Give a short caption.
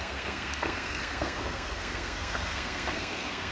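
Regio passenger train, hauled by an LDH diesel-hydraulic locomotive, rolling away along the track.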